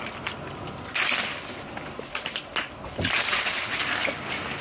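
A long wooden pole beating and shaking the leafy branches of a walnut tree to knock the nuts down: bursts of thrashing leaves, one about a second in and a stronger one just after three seconds, with a few sharp clicks between them.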